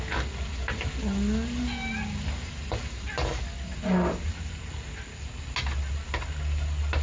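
Metal spatula stirring and scraping corned beef in a wok, tapping the pan with sharp clicks now and then over a light sizzle of frying. Two short meow-like calls come through, about one and a half seconds in and again near the middle.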